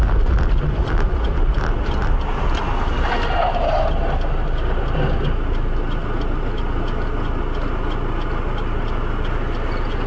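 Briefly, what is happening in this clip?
Motor vehicle noise, engine and road rumble.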